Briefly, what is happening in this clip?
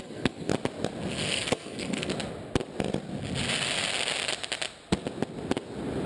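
Fireworks going off in a dense, continuous barrage: firecracker bangs and rocket explosions overlapping, with a few short bursts of hissing.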